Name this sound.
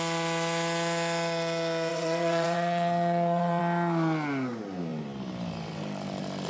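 model airplane engine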